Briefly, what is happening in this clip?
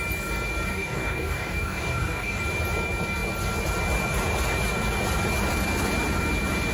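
Freight train of autorack cars rolling past at a grade crossing.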